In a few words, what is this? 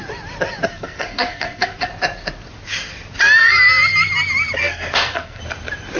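laughter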